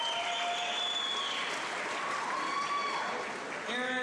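Audience applauding for a graduate crossing the stage, with a few drawn-out cheers over the clapping.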